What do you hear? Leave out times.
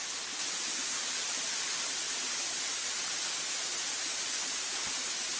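Small waterfall pouring down a rock face into a pool: a steady, bright rush of falling and splashing water.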